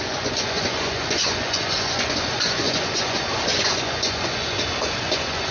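Metal ladle clanking and scraping against a wok as minced pork is stir-fried, sharp irregular clinks about every half second, over the steady hiss of the gas wok burners and the frying food.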